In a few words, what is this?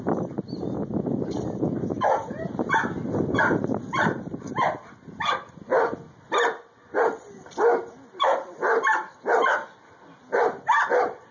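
dog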